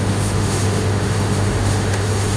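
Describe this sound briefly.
Metal spatulas scraping and spreading ice cream across a stainless-steel cold plate.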